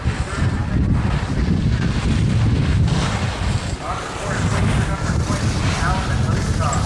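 Wind buffeting the camcorder microphone: an uneven, gusty low rumble, with faint voices of people on the slope now and then.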